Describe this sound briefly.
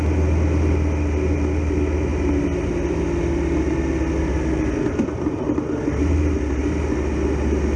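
Triumph Tiger Explorer XRx motorcycle's three-cylinder engine running on the move, its pitch rising and falling with the throttle.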